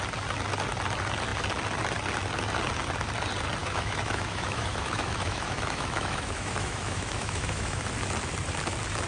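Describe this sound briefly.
Steady rain falling on rooftops and streets, an even hiss without a break.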